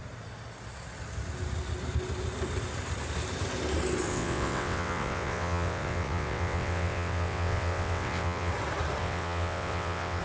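Model train running along the layout track, its motor hum and wheel rumble swelling about a second in, holding, then easing off near the end. There is a single sharp knock about two seconds in.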